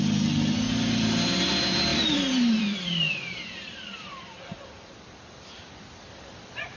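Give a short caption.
A 2 kW YT6601 electric snow blower's motor and impeller run with a high steady whine.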